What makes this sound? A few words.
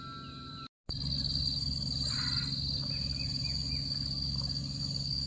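chicken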